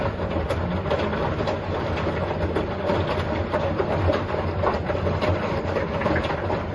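Hoover H-Wash 500 front-loading washing machine tumbling its load on a colour wash cycle: a steady motor hum under the turning drum, with many scattered light clicks and knocks from the laundry.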